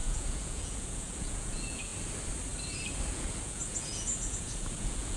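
Creekside bush ambience: a steady high-pitched insect drone, with a few short bird chirps and a low rumble underneath.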